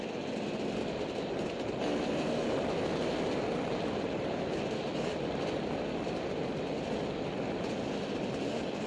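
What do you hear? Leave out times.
Dirt bike engine running as the bike rides along rough singletrack, heard through a helmet-mounted camera with steady wind and rattle noise. A few short sharp knocks stand out, the bike hitting bumps or brush.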